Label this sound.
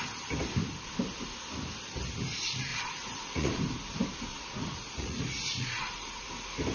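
mask machine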